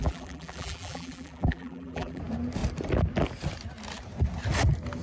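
Handling noise from a phone held in the hand: scattered knocks, clicks and rubbing on the microphone as it is moved about, the loudest knocks about two and a half and four and a half seconds in.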